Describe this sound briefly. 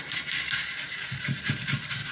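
A cloth or tissue rubbing over a graphics card's circuit board and GPU die in repeated back-and-forth wiping strokes, cleaning off old thermal paste.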